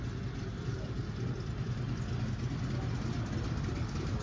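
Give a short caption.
Republic P-47 Thunderbolt's Pratt & Whitney R-2800 radial piston engine running as the fighter taxis past close by, its propeller note sweeping in pitch as it goes by. After a few abrupt cuts and a quieter stretch.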